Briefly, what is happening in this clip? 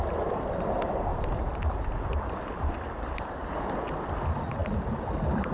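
Choppy sea water washing and gurgling against the jetty rocks, with wind buffeting the microphone.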